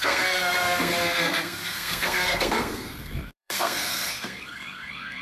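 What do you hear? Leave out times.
Handheld power saw running and cutting through fibrous insulation packed against steel plating, its motor pitch rising and falling with the load.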